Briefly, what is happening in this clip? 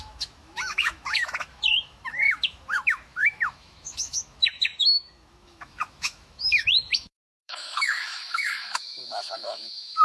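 A lyrebird sings a fast, varied string of mimicked calls: quick whip-like sweeps, chirps, rapid clicking rattles and short held whistles.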